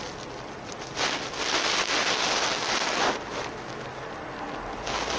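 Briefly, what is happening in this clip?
Rustling and brushing close to the microphone as the cat's long fur rubs against the phone, in two stretches.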